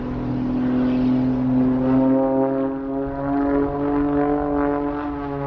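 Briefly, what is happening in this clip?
Highly modified Pitts Special S2S aerobatic biplane's piston engine and propeller droning through an aerobatic routine, the pitch rising and falling several times as the plane climbs, dives and passes.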